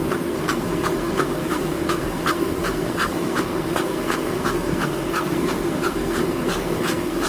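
Paper blending stump rubbed over cardstock in short, faint scratchy strokes, about three a second, working colored pencil softened with paint thinner into small flecks. A faint steady low hum lies underneath.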